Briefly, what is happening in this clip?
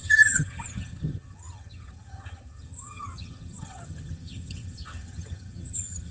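Young puppies whimpering and yelping.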